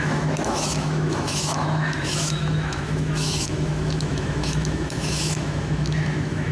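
Hand-held julienne shredder scraped repeatedly down a cucumber, a short rasping shred roughly once or twice a second, over a low steady hum.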